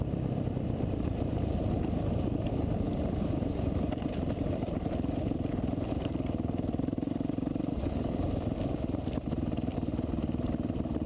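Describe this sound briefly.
Dirt bike engine running at a steady pace under way on a rough dirt trail, with no large revs.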